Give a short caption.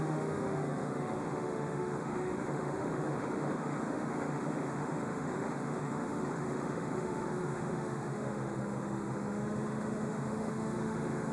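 Airboat's engine and air propeller running very loud and steady under way.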